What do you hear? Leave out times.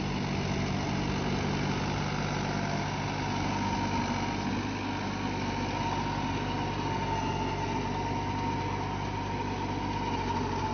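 New Holland 3600-2 tractor's three-cylinder diesel engine running steadily while driving a rear-mounted rotary tiller through field soil, with a steady high whine over the engine sound.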